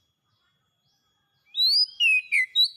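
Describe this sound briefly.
Oriental magpie-robin singing loudly.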